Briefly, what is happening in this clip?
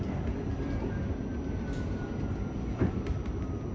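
R46 subway car running on the N train, heard from inside the car: a steady rumble of wheels on rail.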